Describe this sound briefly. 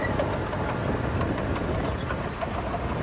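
Crawler bulldozer's diesel engine running under load as its blade pushes gravel, with a whine over the gravel crunch.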